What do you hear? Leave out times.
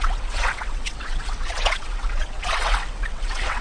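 Water bubbling and trickling, with frequent short, irregular splashy blips over a steady low hum.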